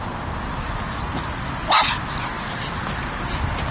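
Griffon Bruxellois dog giving one short bark about halfway through.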